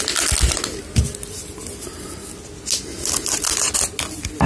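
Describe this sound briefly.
Plastic wrapper of an O-Pee-Chee hockey card pack crinkling and tearing as it is handled and ripped open, in three clusters of short crackly bursts.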